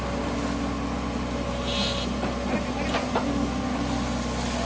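Komatsu hydraulic excavator's diesel engine running steadily as the boom and arm dig, with a brief high hiss about two seconds in and a few short knocks a second later.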